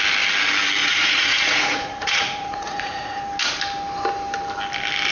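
Märklin H0 model locomotive running over M-track with a steady mechanical noise that stops about one and a half seconds in. Then come two sharp clicks, the louder one about three seconds in as the double slip switch's solenoid drive is thrown from the push-button panel. The locomotive starts running again near the end.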